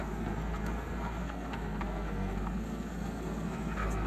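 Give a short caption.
Bulldozer's diesel engine running steadily.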